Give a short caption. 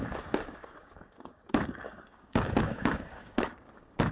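Fireworks show.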